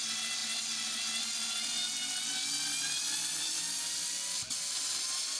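Ryobi 4V cordless screwdriver running in reverse, backing a Pozidriv screw out of a wooden log. It gives a steady electric-motor and gearbox whine whose pitch creeps slowly upward, with one brief tick near the end.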